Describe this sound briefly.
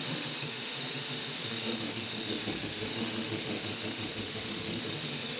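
Cordless drill driving a 6-inch carbide grit hole saw through a drywall ceiling: a steady motor whine over the grinding of the grit cutting the drywall.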